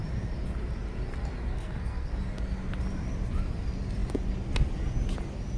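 Outdoor city ambience: a steady low rumble of distant traffic, with scattered sharp clicks, one louder about four and a half seconds in, and faint high chirps.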